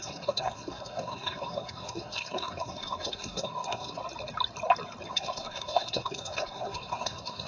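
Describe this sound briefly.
Water in a freshwater aquarium trickling and splashing steadily, a continuous patter of many small drips.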